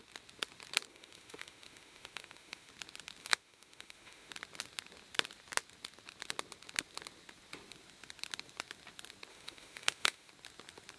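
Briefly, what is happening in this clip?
Small fire of dry sticks stacked over a bed of rocks, crackling with many irregular sharp pops and snaps.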